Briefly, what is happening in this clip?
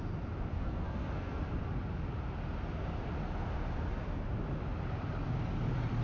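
City road traffic heard from a moving bike: a steady low rumble of engines and road noise, with other vehicles swelling past now and then.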